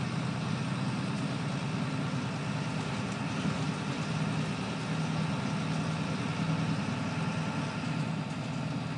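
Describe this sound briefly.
Inside a city bus.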